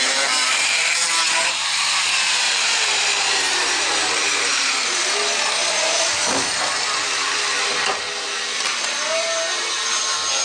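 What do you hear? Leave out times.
Angle grinder with a cutting disc slicing through a car's sheet-steel front wing, its whine dipping and rising in pitch as the disc bites into the metal.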